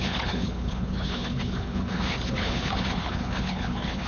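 Gloved hands patting panko breadcrumbs onto crab cakes in a metal pan: soft, scattered pats and crumb rustles over a steady low hum.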